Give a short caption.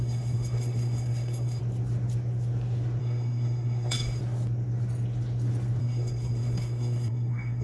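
Soft handling noises as a chicken shami kabab mixture is pressed and shaped into patties by hand, over a steady low hum.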